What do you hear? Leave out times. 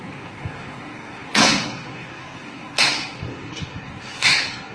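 Tap shoes striking a wooden stage floor.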